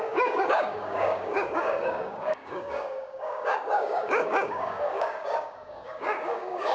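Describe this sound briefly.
Many caged shelter dogs barking and yelping at once, a continuous, overlapping chorus without a break; the dogs are aggressive.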